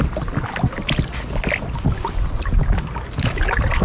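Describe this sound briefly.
Kayak paddle strokes from an inflatable kayak: irregular splashes and drips as the blades dip into and leave the water.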